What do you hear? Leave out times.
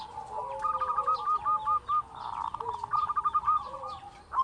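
Zebra doves (perkutut) cooing.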